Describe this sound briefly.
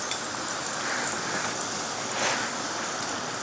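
Crostoli dough strips deep-frying in hot oil, a steady sizzling hiss. A few sharp clicks are heard as a wire spider skimmer knocks against the pan while the pieces are turned.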